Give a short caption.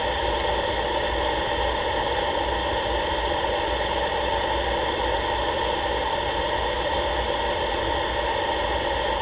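Steady drone of an aircraft in flight, engine and rushing air together, holding the same pitch and level with no change.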